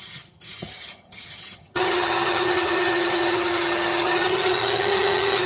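An aerosol spray can gives three short hisses, each about half a second long. About one and a half seconds in it gives way to a belt sander running steadily with a steady whine, the steel of an old saw blade held against the moving abrasive belt.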